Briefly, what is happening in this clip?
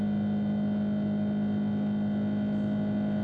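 Cabin noise of an Airbus A330-300 in its climb after takeoff: its Rolls-Royce Trent 700 turbofans give a steady loud drone with a strong low hum and several steady higher tones over a constant rush.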